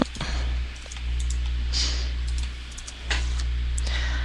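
A few computer mouse clicks, the clearest just after the start and another a little past three seconds in, over a steady low electrical hum.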